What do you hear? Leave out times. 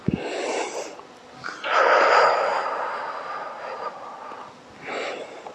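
A woman breathing out hard during a shoulder-roll warm-up.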